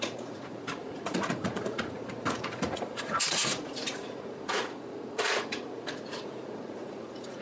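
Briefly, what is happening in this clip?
A rivet tool and small hand tools being picked up and handled at a workbench: scattered clicks, taps and clatter, with a few louder short bursts.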